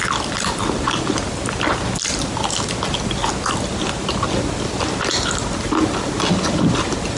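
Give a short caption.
Close-miked biting and chewing of fries.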